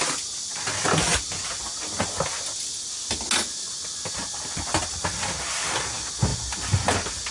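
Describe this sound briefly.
Plastic cassette tape cases clicking and clacking as they are taken from a cardboard box and set onto wooden shelves, with scattered sharp knocks throughout.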